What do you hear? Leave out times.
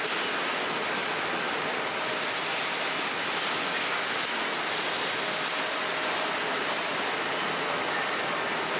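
Steady hissing machine noise of milking parlor equipment running, with no change in rhythm or pitch.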